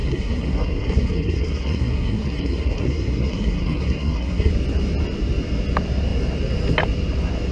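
Steady low rumble with a faint constant high-pitched tone, and two short light clicks near the end.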